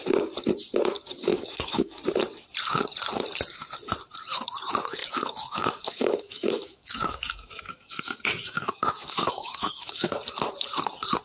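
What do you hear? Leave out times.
A person biting and chewing a dry, crunchy food close to a lapel microphone: dense, irregular crackling crunches with wet mouth sounds between bites.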